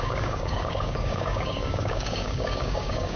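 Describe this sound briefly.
Pot of sinigang soup boiling at a steady bubble, with a few clinks of a ladle against the stainless steel pot as it is stirred and taro is scooped out.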